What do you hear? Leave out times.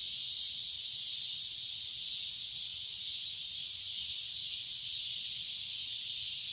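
Cicadas droning: a loud, shrill, steady buzz that holds without a break.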